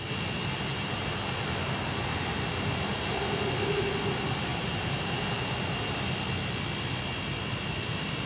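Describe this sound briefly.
Steady mechanical background drone with a constant thin high whine.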